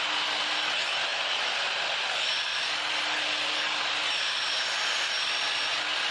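An 1800 W hair dryer with a diffuser attachment blowing steadily: a loud, even rush of air with a faint high whine from its motor.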